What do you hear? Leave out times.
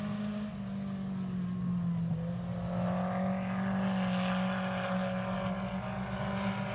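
A single dirt-track race car's engine running hard through a timed lap, its pitch rising and falling as it accelerates down the straights and lifts for the turns.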